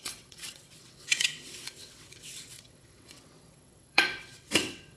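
Steel transmission parts clinking and knocking as a CVT planetary gear set is handled, with a few light clicks, a sharper clatter a little over a second in, and two loud metal clanks about half a second apart near the end.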